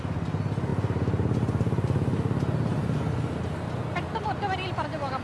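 A motor vehicle's engine running close by with a rapid, even pulse. It grows louder and then fades, as if passing. Speech resumes near the end.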